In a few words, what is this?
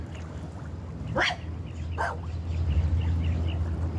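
dog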